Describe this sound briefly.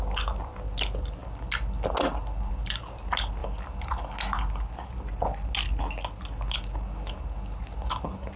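Close-miked chewing of egusi soup with fufu, fish and meat, with irregular wet clicks and smacks from the mouth and fingers in the food.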